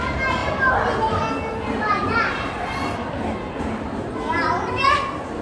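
Children's voices in the background: faint, scattered chatter and calls of children playing, with no close voice speaking.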